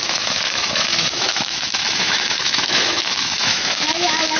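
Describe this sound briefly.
Burning brush and dry vegetation crackling and popping densely in a wildfire.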